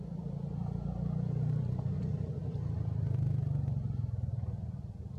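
Low engine hum of a passing motor vehicle, growing louder about a second in and fading again near the end.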